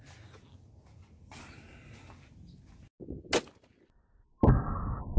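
An outdoor blast: a sudden loud bang, then a second bang about three quarters of a second later, with a rumbling noise between them. Before the bangs there is only faint background noise and one sharp click.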